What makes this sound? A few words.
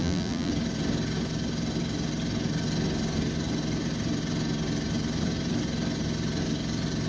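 concrete mixer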